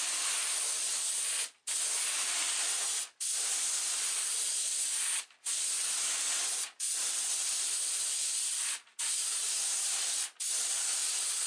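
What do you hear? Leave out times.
Airbrush spraying a coat of blue paint: a loud, even hiss broken by many short gaps where the trigger is let off.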